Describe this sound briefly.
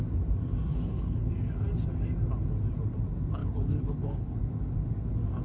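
Steady low rumble of a car's tyres and engine heard from inside the cabin while driving along a paved road.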